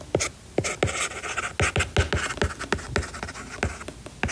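Stylus handwriting on a tablet screen: an irregular run of sharp clicks as the pen tip taps down, with a brief scratchy stretch about a second in.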